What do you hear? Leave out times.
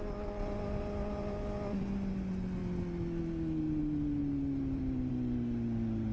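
Inline-four sport motorcycle engine under way. It holds steady.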